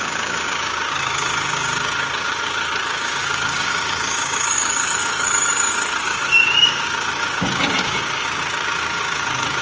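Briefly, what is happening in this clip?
Diesel engine of a BULL HD76 76 hp backhoe loader running while the front loader scoops and lifts its bucket, engine speed rising and falling in steps as the hydraulics take load.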